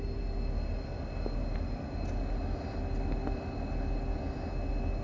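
Diesel locomotive standing with its engine just started and running steadily: a low rumble with a steady whine over it.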